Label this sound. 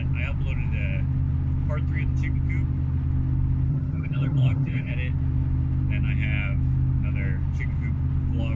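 car interior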